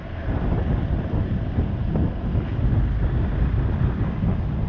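Wind buffeting an action camera's microphone on a moving motorcycle, over the steady running of the bike's Hero XPulse single-cylinder engine.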